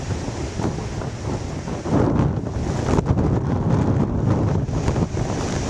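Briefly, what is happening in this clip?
Strong wind buffeting the plastic-wrapped camcorder microphone, over the rush of heavy surf breaking on rocks.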